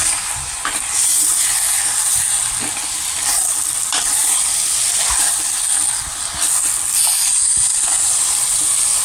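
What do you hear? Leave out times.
Chicken pieces frying in spiced oil and masala in a stainless steel pressure cooker, with no water added, sizzling steadily as a spoon stirs and scrapes through them. A few sharp knocks of the spoon against the pot come through the sizzle.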